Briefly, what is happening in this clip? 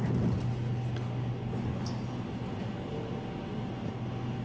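Singapore MRT train standing at a platform.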